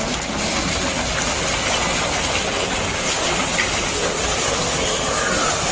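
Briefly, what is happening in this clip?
Steady rush of running water, with faint voices in the background.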